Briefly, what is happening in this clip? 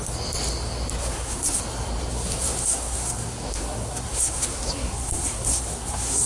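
Knitting needles clicking faintly and yarn rubbing as stitches are knitted, a scatter of small irregular ticks over a low steady room hum.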